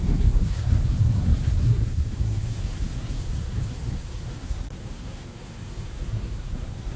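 Wind buffeting the camera microphone: an uneven low rumble that eases off past the middle and picks up again near the end.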